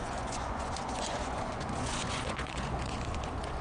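Handling noise of a leather focus mitt being turned over close to the microphone: faint rustles and a few light taps over a steady background hum.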